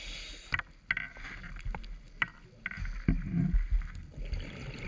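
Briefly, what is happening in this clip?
Scuba diver breathing through a regulator underwater.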